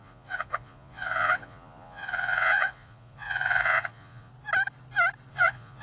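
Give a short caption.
Turkey yelping.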